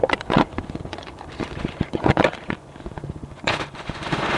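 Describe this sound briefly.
Scattered sharp knocks and clatters as a coil of black poly pipe and a plastic well pressure tank are handled and set down on a compact tractor.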